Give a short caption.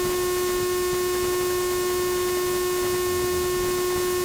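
A steady, unbroken droning tone with several fainter higher tones above it, unchanging in pitch and loudness.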